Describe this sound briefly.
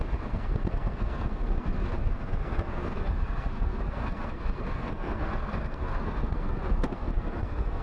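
Steady road noise heard from inside a moving car: tyres and wind rushing evenly, with no distinct knocks or tones.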